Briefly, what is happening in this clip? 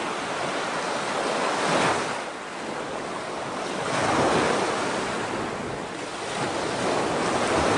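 Ocean surf: waves breaking and washing in.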